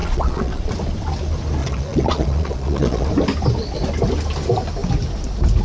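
Scattered light clicks and taps of hand work at a sailing yacht's rudder stock, where shims are being fitted to take up play in the rudder bearing, over a low wind rumble on the microphone that grows louder near the end.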